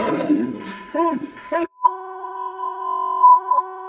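About two seconds of a man's speech, then a click and a steady single-pitch censor beep that starts about two seconds in, blanking out his words.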